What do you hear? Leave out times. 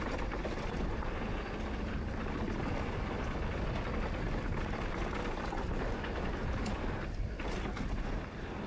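YT Capra Core 2 mountain bike descending a rough dirt trail, heard from a helmet or bike-mounted action camera: wind rumbling on the microphone, tyres rolling over dirt and rocks, and the bike rattling and knocking over bumps.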